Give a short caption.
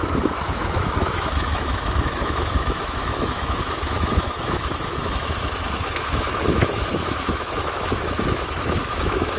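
Massey Ferguson 35 tractor engine running steadily under load while pulling a plough.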